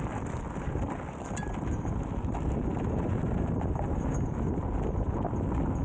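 A Begode Extreme electric unicycle's tyre rolling over loose gravel, a continuous crunching and rattling, with wind buffeting the microphone. It gets louder about two and a half seconds in.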